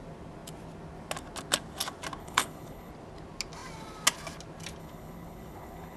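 A cassette deck being handled: a series of short, sharp plastic clicks and clacks, scattered and irregular, as the tape is turned over and loaded, the cassette door is closed and the transport buttons are pressed to play the other side.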